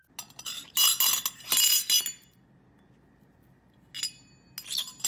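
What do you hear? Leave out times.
A cockatiel whistles a quick string of about a dozen short, even notes.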